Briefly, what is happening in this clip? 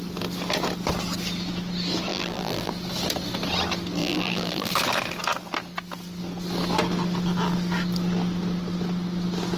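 Scattered plastic clicks and knocks from a car's heater blower motor and its housing being worked loose and handled.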